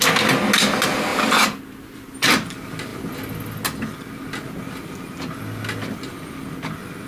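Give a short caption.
HP DeskJet 2130 inkjet printer starting a print job.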